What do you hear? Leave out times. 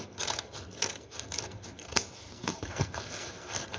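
Plastic water bottles and cardboard being handled and fitted into place: irregular crinkling, scraping and clicking.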